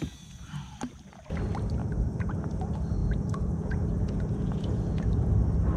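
Low, steady rumble of a fishing kayak on the water, starting abruptly about one and a half seconds in, with scattered light clicks.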